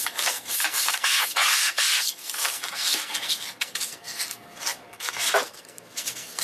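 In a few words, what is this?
styrofoam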